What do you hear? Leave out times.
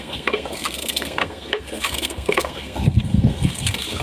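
Water sloshing and splashing in a plastic basin as peeled potatoes are washed and rubbed by hand, with water poured between basins. The sound breaks off abruptly several times.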